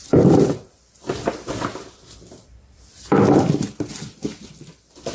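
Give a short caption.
Unpeeled garlic cloves dropped onto paper towel in a storage container, tumbling and rattling.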